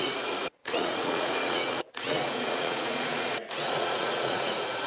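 Cordless drill running steadily with a motor whine as it bores holes through a plywood tabletop. It cuts out briefly three times, between holes.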